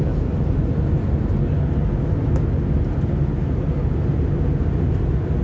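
Steady low rumble of a motor ship's diesel engines and propeller under way, with the rush of the wake churning astern.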